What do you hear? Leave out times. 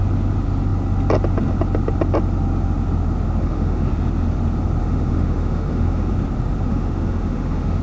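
Large crawler crane's diesel engine running steadily as a low drone.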